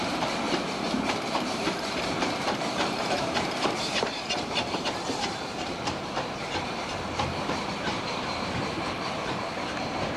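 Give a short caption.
Narrow-gauge steam locomotive working a train past, with a steady chuffing and clatter of wheels on the rails.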